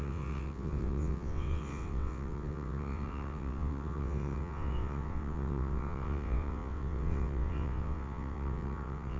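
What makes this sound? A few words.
cat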